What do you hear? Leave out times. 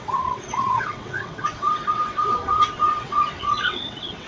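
Several aviary birds calling.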